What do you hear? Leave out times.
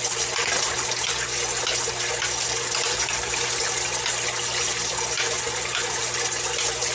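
A spoon stirring thick, saucy macaroni and cheese in a baking dish: wet squishing, with scattered sharp clicks of the spoon against the dish.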